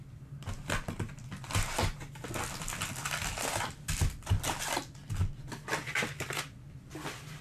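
Stiff trading cards handled by hand: an irregular run of quick clicks, taps and light rustles as a stack of cards is squared up, flipped through and set down.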